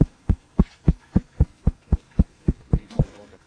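A rapid, even series of dull knocks, close to four a second, that stops shortly before the end.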